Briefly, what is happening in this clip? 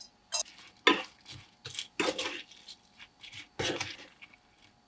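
Wooden spatula stirring and knocking in a nonstick frying pan while fried shrimp are tossed in a thick cream sauce: an irregular string of clacks and short scrapes.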